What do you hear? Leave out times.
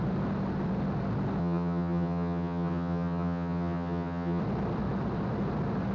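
Spitfire's V12 piston engine running steadily in flight, heard inside the cockpit: a loud, even drone with a strong low hum that holds one pitch, with no change in power.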